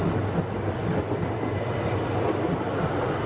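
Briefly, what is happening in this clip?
WDP4D diesel-electric locomotive's EMD 16-710 engine running under power as it passes, a loud steady deep drone.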